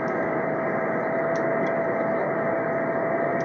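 Steady hiss from a Yaesu FT-847 transceiver receiving the JO-97 satellite's 145 MHz downlink in upper sideband, cut off sharply above about 2 kHz by the sideband filter, with a single steady tone running through it. The passband is empty: no station answers the call.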